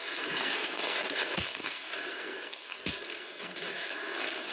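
A digging tool chopping at a tree root in sandy soil: three sharp strikes about a second and a half apart, with lighter knocks and scraping between.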